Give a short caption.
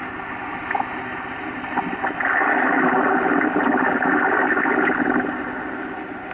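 Sailboat's engine running steadily at constant speed under power, with water noise along the hull.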